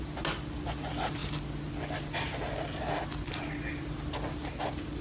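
Felt-tip marker writing on planner paper: faint, scratchy strokes, with one sharp tap about half a second in. A faint steady hum runs underneath.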